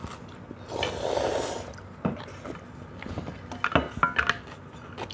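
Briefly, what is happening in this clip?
People eating cold bean-soup noodles.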